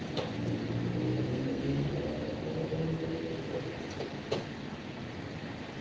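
Street traffic on wet pavement: a steady wash of tyre noise with the low hum of passing vehicle engines, and a couple of light clicks.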